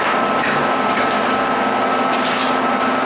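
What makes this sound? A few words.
machine hum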